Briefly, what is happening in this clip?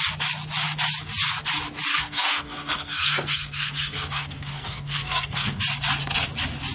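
Fine sandpaper rubbed by hand in rapid back-and-forth strokes against the cast-iron cylinder walls of a small-block Chevy 350 engine block, wet with WD-40, to take off light surface rust.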